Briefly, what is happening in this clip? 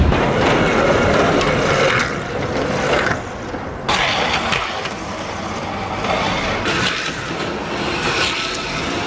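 HO-scale AFX slot cars running laps: the whirr of their small electric motors and wheels on the plastic track swells several times as the cars come past and fades between passes.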